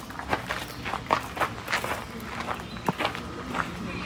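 Footsteps walking over a paved driveway and path, about two to three steps a second.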